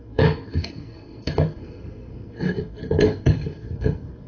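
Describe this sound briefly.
The rim of a large upturned glass knocking and scraping on a ceramic plate as it is twisted in thick chamoy, giving irregular clinks and knocks.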